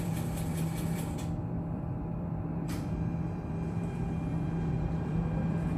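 Interior of a Duewag MGT6D low-floor tram running, with a steady low hum and a few clicks. From about five seconds in, the traction drive's whine rises in pitch and gets louder as the tram picks up speed.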